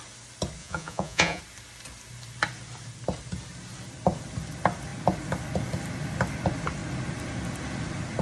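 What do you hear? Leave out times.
Two wooden spatulas stirring and tapping in a non-stick wok, sharp irregular clicks of wood on the pan over the sizzle of finely minced ingredients frying.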